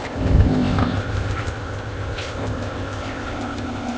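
Small sedan's engine running, with a brief rise and fall in revs about half a second in before it settles back to a steady hum.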